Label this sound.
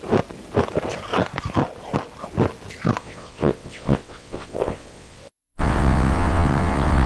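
ice chewing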